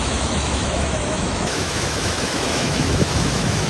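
Steady rush of floodwater with wind buffeting the microphone; the noise changes about one and a half seconds in.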